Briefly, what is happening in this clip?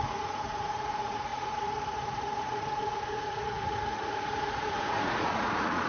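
Public warning siren going off in a false alarm set off by a technical fault.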